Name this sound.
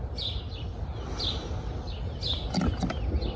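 bird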